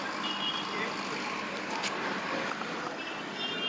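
Street traffic noise with a steady engine hum from a vehicle, and a short high beeping twice, about half a second in and near the end.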